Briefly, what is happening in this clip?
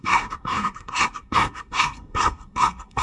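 Hand scraping on an engine tappet (valve) cover.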